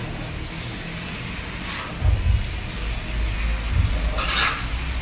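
Noodles and vegetables sizzling in a hot wok as they are stir-fried, with a few scrapes and clinks of the metal utensil against the wok, the clearest about four and a half seconds in.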